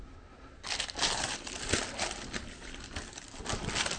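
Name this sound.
plastic bag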